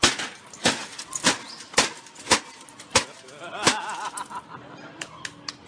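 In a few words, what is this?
brick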